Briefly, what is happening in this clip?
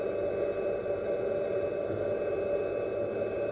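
Metal lathe turning a 4140 alloy steel shaft at a low spindle speed, a turning tool cutting the diameter under a coolant stream.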